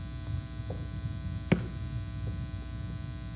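Steady low electrical buzz and hum in the sound system, with one sharp click a little under one and a half seconds in.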